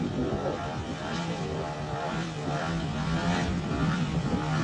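GP123 gasoline engine with tuned exhausts driving the propeller of a large RC Extra 330LX holding a nose-up prop-hang hover. Its pitch wavers up and down as the throttle is worked to hold the plane in place.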